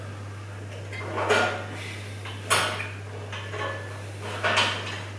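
Metal clanks and rattles of the cable-machine hardware, the steel cable and pulleys, being handled during assembly. Three louder clanks come a second or two apart, with lighter rattling between them over a steady low hum.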